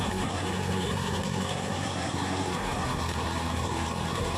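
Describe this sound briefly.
McCormick WD-9 tractor's four-cylinder diesel engine running steadily while pulling a plow through the soil.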